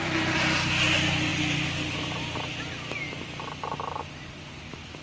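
A motor vehicle passing by, its engine hum and road noise swelling to a peak about a second in and then fading away, with a few faint short chirps partway through.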